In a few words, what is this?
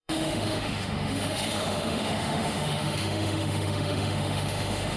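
bulldozer engine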